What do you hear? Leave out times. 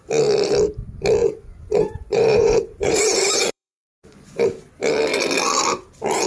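Young pig grunting close up.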